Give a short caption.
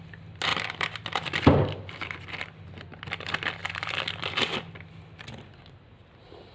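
Plastic packaging (bubble wrap and a clear plastic bag) crinkling and rustling in irregular bursts as it is handled and pulled off a small DC motor.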